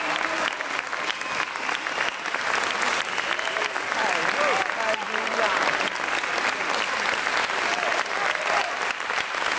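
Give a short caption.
Audience applause breaks out suddenly and keeps up steadily for the whole stretch.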